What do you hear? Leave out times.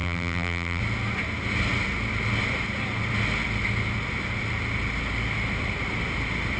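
Steady drone of the aircraft's engines mixed with rushing wind from the open jump door, heard from inside the plane's fuselage.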